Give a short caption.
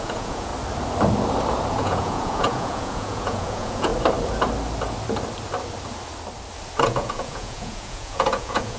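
Irregular metallic clicks and taps of a flare nut wrench and an open-end wrench working a fuel line fitting loose at a fuel filter.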